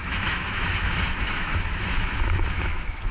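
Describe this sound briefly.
Wind buffeting the microphone of a camera moving along a gravel dirt road, over a steady hiss of tyres rolling on gravel.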